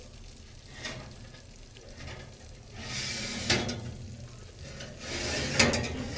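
Metal oven rack and glass casserole dish being handled in a wood-fired cookstove oven: scattered clinks and knocks as the rack is slid out and the dish is moved, over a low steady rumble.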